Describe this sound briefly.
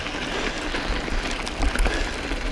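Mountain bike tyres rolling over a gravelly desert dirt trail: a steady crackling rush dotted with small clicks and rattles from the bike.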